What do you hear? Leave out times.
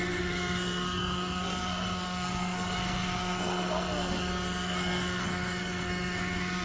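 Radio-controlled model helicopter in a low hover, its small glow-fuel engine and rotor running with a steady, unchanging pitch.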